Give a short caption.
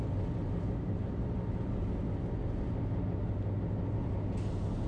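Diesel locomotive engine running steadily, heard from inside the cab, with a deep, even drone.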